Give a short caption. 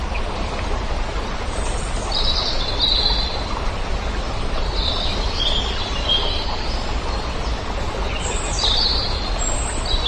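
Small birds chirping in quick, scattered phrases of high chirps, over a steady background hiss.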